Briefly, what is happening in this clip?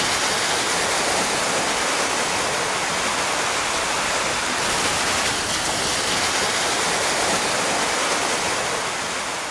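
Sea surf against a rocky shore: a steady rushing that swells and eases.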